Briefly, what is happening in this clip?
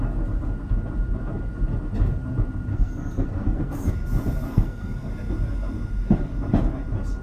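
Hakone Tozan Railway Moha 1 electric railcar No. 107 running.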